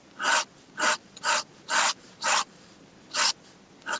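Pen nib scratching across paper in six quick hatching strokes, about two a second, with a short pause before the last stroke.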